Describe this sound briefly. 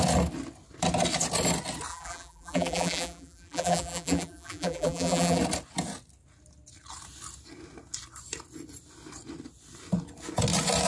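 Close-up crunching and chewing of thin, flaky freezer frost, in three stretches of crunch bursts with quieter pauses between, along with a metal spoon scraping frost off the freezer wall.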